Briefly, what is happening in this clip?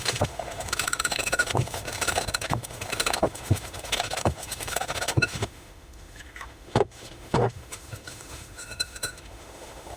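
Wire whisk beating egg and flour into batter in a glass bowl: fast clinking and scraping of metal wires against the glass, with a faint ringing of the bowl.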